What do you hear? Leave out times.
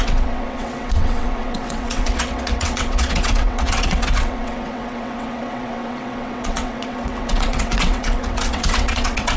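Typing on a computer keyboard.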